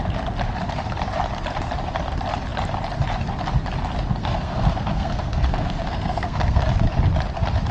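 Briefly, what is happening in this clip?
Shod hooves of a column of mounted cavalry horses clip-clopping on a tarmac road, a continuous many-hoofed patter with no pauses, over a steady outdoor background.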